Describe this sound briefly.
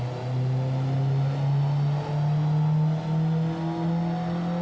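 Honda Civic Type R's K20A2 2.0-litre four-cylinder VTEC engine with a Piper exhaust, run on a chassis dyno.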